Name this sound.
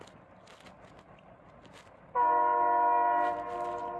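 train horn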